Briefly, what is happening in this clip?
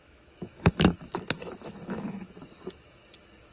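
Hand-sized boulder opal stones being handled.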